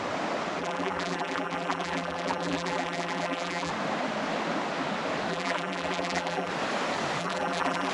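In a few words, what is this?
running water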